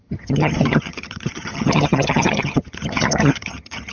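Isopropyl alcohol prep pad rubbed back and forth along HO-scale model railroad track, in several rough scrubbing strokes. The track is being cleaned of dirt that is spoiling the locomotive's electrical pickup.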